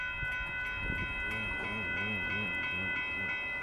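Railroad grade-crossing warning bell ringing in a rapid, even series of high dings while the crossing gates lower. A low wavering sound rises and falls in the middle.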